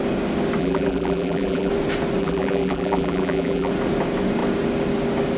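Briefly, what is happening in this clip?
A steady machine hum with one strong unchanging tone, running at an even level, with a few light clicks.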